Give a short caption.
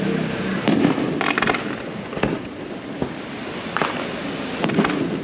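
Aerial fireworks shells bursting.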